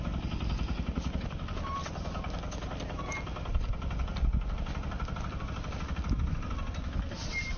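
Diesel auto-rickshaw engine running as the three-wheeler moves over a rough, stony dirt road.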